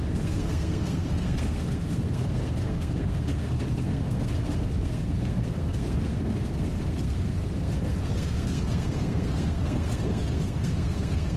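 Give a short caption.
Tram running along street track, heard from inside the car: a steady low rumble of wheels on rails and the running gear.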